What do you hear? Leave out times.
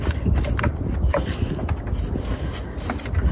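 Light clicks, ticks and rubbing from plastic ignition coil packs and gloved hands working over the engine's coil rail.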